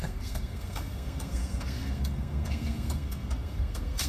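City bus engine with a steady low drone as the bus pulls away from traffic lights, heard from inside the bus, with light scattered ticks and one sharp click about four seconds in.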